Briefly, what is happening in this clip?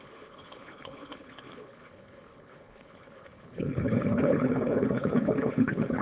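Scuba diver breathing through a regulator underwater.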